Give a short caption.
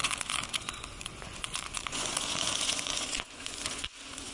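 Wood campfire burning: constant crackling and a hiss from the logs, with a few sharp pops from the firewood.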